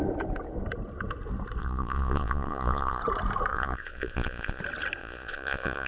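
Underwater sound picked up by a camera held below the surface while snorkeling: muffled water noise and gurgling, with many scattered sharp clicks and crackles.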